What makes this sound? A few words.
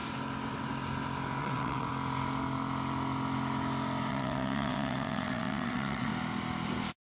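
outboard motor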